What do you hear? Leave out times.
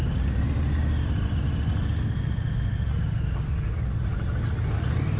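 Indian Pursuit motorcycle's V-twin engine running at low speed, a steady low rumble as the bike rolls slowly, with other motorcycles' engines around it.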